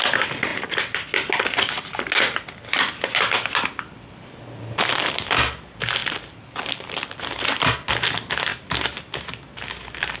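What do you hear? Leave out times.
Plastic and paper packing pouches crinkling and rustling in irregular bursts as they are handled and opened.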